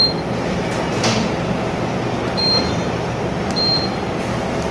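Touchscreen control panel of a Winterhalter PT-M glass washer giving three short high beeps as its keys are pressed, over a steady low hum.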